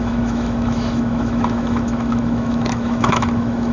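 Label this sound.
machine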